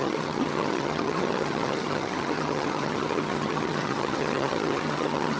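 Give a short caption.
Small mountain creek rushing and splashing over rocks, a steady flow of water noise.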